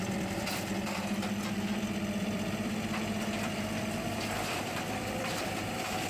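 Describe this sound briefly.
Mitsubishi Colt Diesel dump truck's diesel engine running.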